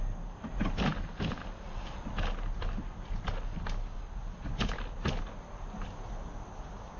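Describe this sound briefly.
Specialized Epic mountain bike riding along a dirt trail: a steady wind rumble on the microphone and tyre noise.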